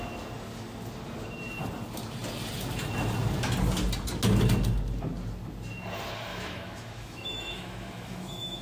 Elevator Noise - Attempt 2
Elevator ding and doors opening
closing, college, commercial-elevator, ding, door, doors, dorm-building, elevator, lift, machinery, opening